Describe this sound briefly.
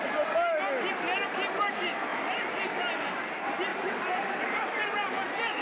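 Coaches and spectators shouting over the hubbub of a big arena crowd during a youth wrestling match, with scattered short knocks.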